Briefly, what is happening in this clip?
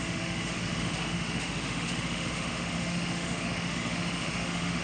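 Sonalika 90 tractor's diesel engine running steadily under load as it pulls a round baler through the straw.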